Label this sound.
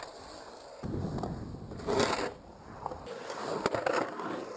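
skateboard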